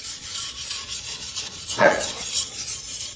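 Steel kitchen knife blade stroked back and forth on a water-soaked whetstone, a wet rasping scrape a few strokes a second, as the stone takes metal off the edge. One stroke a little past halfway is louder than the rest.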